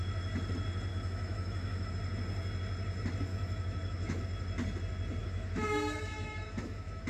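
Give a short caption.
Steady low hum of a WDP-4D (EMD) diesel locomotive hauling a departing passenger train, with the coaches rolling past and faint clicking of wheels over rail joints.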